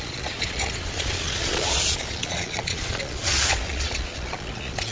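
Cats eating dry kibble from bowls: faint crunching clicks, with two short rustles, one about a second in and another past three seconds, over a steady low hum.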